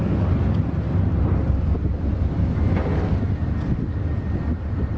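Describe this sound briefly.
Steady low rumble of wind buffeting the microphone over engine noise at the ferry's berth.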